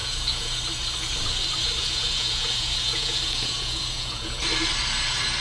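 Running water, a steady rush that grows fuller about three-quarters of the way through.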